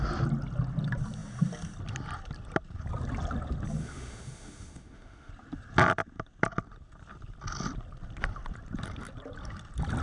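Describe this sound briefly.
Scuba diver breathing through a regulator underwater.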